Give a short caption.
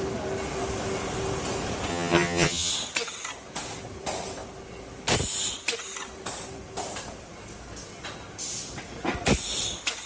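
Automatic greyboard production line running: its belt conveyors and stacker make a steady mechanical rumble, with a humming tone that comes and goes.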